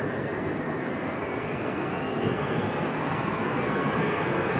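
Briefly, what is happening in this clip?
Pratt & Whitney JT9D-7R4D turbofans of a Boeing 767-200 freighter spooling up for takeoff: a steady jet roar with whines that rise in pitch, growing louder.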